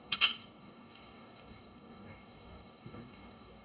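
Two quick clinks of cutlery against a plate about half a second in, then only a faint, steady hiss.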